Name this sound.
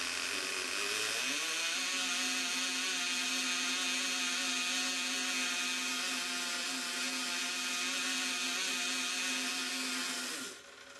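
model engine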